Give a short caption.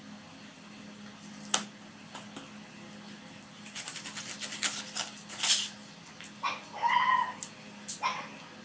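Knife knocks and taps on a wooden cutting board while snakehead (murrel) fish is cut into pieces.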